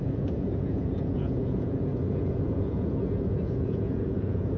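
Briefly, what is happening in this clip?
Loud, steady low mechanical drone that starts abruptly and holds level throughout.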